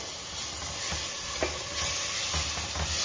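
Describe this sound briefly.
Onion, spices and ginger-garlic paste sizzling in coconut oil in a stainless steel pot, stirred and scraped with a silicone spatula.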